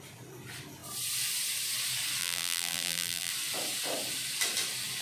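Chopped vegetables and aromatics tipped into hot oil, sizzling: a steady frying hiss that starts suddenly about a second in. A couple of short knocks come near the end.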